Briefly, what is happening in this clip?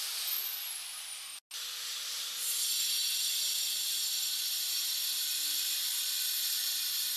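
Angle grinder with a cutting disc running and cutting ceramic tile.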